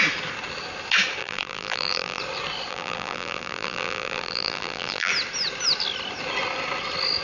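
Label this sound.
monkey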